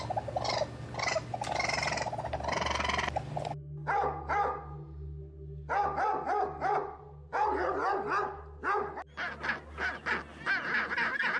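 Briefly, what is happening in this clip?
African penguins calling.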